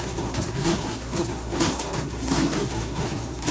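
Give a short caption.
Fishing boat's engine droning steadily beneath rushing water, with frequent sharp knocks and slaps as tuna are yanked out of the sea and land on the deck.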